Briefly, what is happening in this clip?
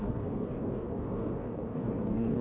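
Steady engine and road noise of a 2021 Ford F-150 with a Whipple-supercharged 5.0L V8, heard from inside the cab while driving at an even pace.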